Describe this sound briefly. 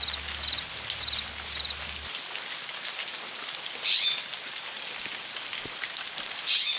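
Rain hissing steadily in jungle foliage.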